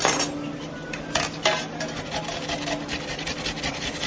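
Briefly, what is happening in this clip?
Kitchen prep sounds in quick succession.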